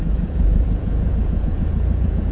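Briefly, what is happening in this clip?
Car driving along a road, its engine and tyre rumble heard from inside the cabin.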